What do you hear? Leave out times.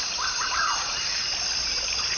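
Rainforest ambience: a brook trickling steadily.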